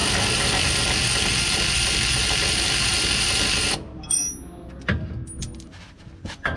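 Cordless electric ratchet running a bolt for about four seconds, then stopping abruptly. A few short metal clinks and knocks follow as parts are handled.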